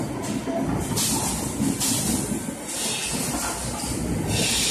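Veneer production line machinery running: a dense rattling clatter over a low rumble, with several short bursts of hiss.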